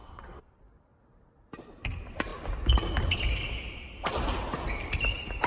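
Badminton doubles rally in a large gymnasium. Rackets strike the shuttlecock in sharp pops, and court shoes squeak and thud on the wooden floor. A brief lull after about a second, then the play picks up again.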